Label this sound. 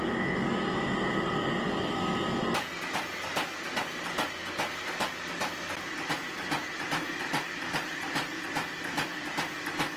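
machinery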